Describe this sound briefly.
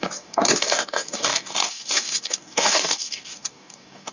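Plastic shrink-wrap crinkling and tearing as it is cut and pulled off a cardboard trading-card hobby box, in four or so short crackly bursts.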